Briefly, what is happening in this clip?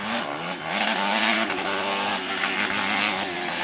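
Motocross dirt bike engines revving hard, their pitch climbing and dropping again and again with throttle and gear changes, with several bikes overlapping at times.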